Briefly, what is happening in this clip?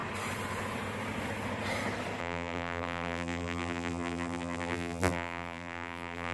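Semi-truck diesel engine running, heard from inside the cab while the rig is reversed into a parking spot.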